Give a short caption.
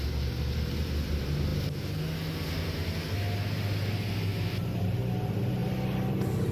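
Yamaha 250 V6 outboard motor running under way, heard from inside the boat's cabin.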